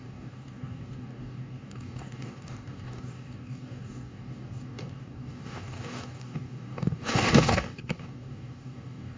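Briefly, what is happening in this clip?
A hand stirring and scooping through live mealworms in dry rolled-oat bedding: crackling rustles.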